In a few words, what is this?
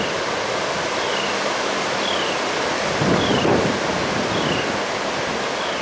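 wind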